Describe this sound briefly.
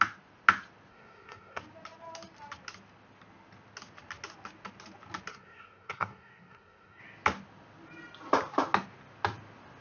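Typing on a computer keyboard.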